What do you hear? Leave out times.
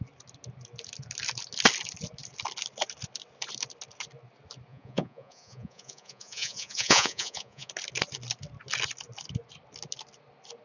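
Foil wrappers of Topps baseball card packs crinkling and tearing as the packs are opened by hand. The crinkling comes in several bursts, with sharp clicks between them.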